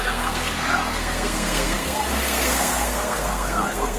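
Busy street crowd with scattered voices, over a low rumble and a motor scooter's engine running nearby for the first couple of seconds.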